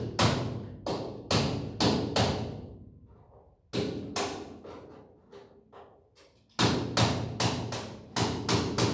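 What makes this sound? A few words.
hammer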